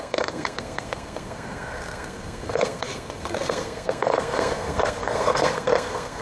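Daiwa Ardito baitcasting reel being handled and cranked: a quiet, fast run of small clicks and rasps, denser from about two and a half seconds in.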